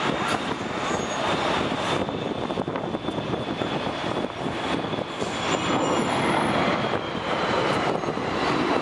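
Boeing 747-400F jet engines heard from a distance as the freighter lands: a steady rough roar with a faint high whine that slowly falls in pitch.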